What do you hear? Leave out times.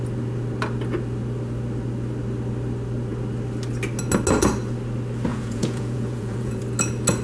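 A metal measuring spoon and a wire whisk clinking against a ceramic mixing bowl while milk is added to a powdered-sugar glaze, over a steady low hum.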